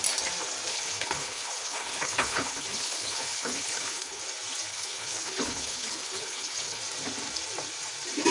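Sliced onions deep-frying in hot oil in a kadhai, a steady, dense sizzle and crackle. A wire skimmer stirring them knocks against the pan now and then, with a louder clatter near the end.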